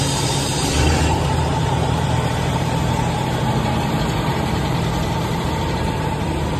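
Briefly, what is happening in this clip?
Diesel engine of a Kartar Crop Cruiser combine harvester running as the machine drives slowly past, its engine note shifting a few times.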